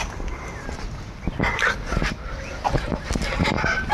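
Footsteps and small clicks on a dirt lane, with a short animal call, most like a dog's, about one and a half seconds in. Another drawn-out animal call starts just before the end.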